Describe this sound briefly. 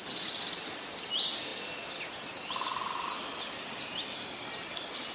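Several small birds calling and singing together: many short high chirps and whistles and rapid trills.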